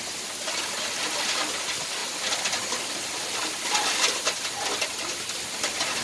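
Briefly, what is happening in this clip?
Heavy rain falling steadily: a dense hiss scattered with many sharp ticks.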